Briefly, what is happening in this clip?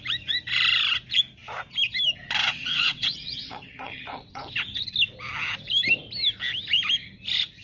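Male Javan myna (jalak kebo) singing: long runs of rapid, chattering and squawking notes, with a few short pauses between runs.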